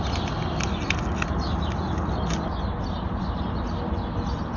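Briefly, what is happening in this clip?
Outdoor ambience: a steady low background hum with many short, high chirps scattered through it.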